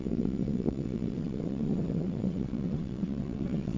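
SpaceX Falcon 9 first stage's nine Merlin engines firing during ascent, heard as a steady low rumble.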